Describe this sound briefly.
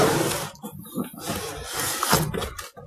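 Cardboard rubbing and scraping as a boxed cookware set is slid and lifted out of a cardboard shipping carton, in several long scraping bursts.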